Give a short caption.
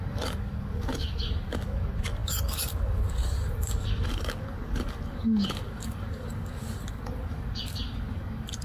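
Close-up chewing and crunching of crispy pork cracklings and papaya salad.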